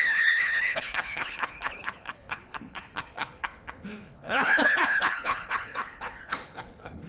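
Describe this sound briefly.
A man's hysterical staccato laughter: a high squeal.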